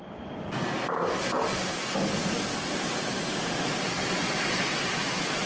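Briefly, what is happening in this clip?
A metal ladle clinks several times against a ceramic bowl and pan while scooping and pouring crepe batter.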